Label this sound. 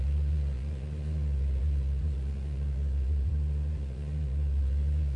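boat engine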